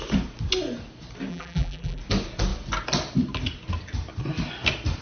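Close-up eating sounds: chewing and lip-smacking on seafood boil, with irregular clicks and crackles as crab shell is picked apart by hand.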